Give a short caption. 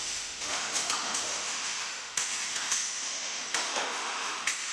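Ball hockey in a gymnasium.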